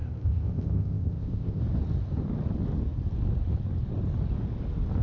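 Steady low wind rumble buffeting the microphone over the wash of breaking surf.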